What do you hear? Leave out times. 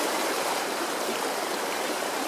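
Shallow, partly iced-over stream flowing and babbling steadily over stones.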